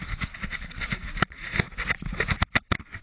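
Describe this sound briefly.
Dirt bike engine running, with frequent sharp crackles and knocks over it.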